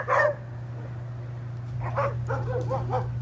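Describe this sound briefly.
Dogs barking in short runs of several barks each.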